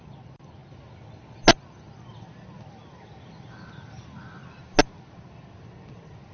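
Two sharp, very loud clicks about three seconds apart over a faint outdoor background in which crows caw.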